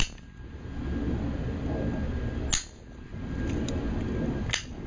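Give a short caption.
Zinc-alloy action of a Denix non-firing replica LeMat revolver being cocked and dry-fired: five sharp metal clicks.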